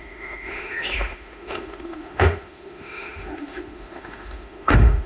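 Minivan's front passenger door swung shut near the end, a heavy thud and the loudest sound, with a sharper knock about halfway through. Birds chirp faintly in the background.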